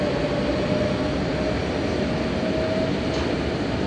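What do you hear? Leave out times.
NS double-deck electric train pulling out, its traction motors whining in two tones that rise slowly as it gathers speed, over a steady rumble of wheels on rail with a few faint clicks.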